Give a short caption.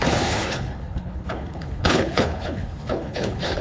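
Cordless impact driver hammering in short bursts as it backs out the hood hinge bolts.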